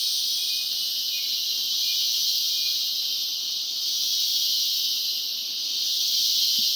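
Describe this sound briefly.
Rainforest insect chorus.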